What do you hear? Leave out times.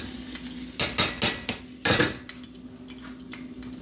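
Kitchen dishes and utensils clattering.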